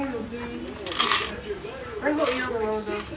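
A quiet, indistinct voice with a few brief light clicks, about a second in and twice more near the end, as the plastic Lego model is turned in the hands.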